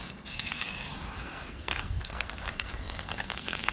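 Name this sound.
spray can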